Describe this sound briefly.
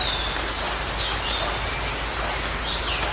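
Steady heavy rain falling.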